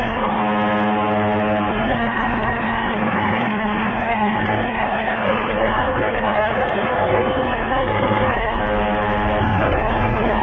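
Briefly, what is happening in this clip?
Small boat engine running steadily.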